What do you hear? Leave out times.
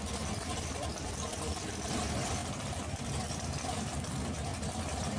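Engine of a first-generation Chevrolet Camaro drag car idling loudly and steadily as the car creeps forward.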